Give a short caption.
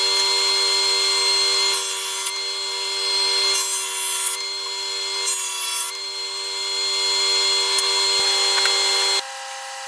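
Jointer running and planing a wooden block.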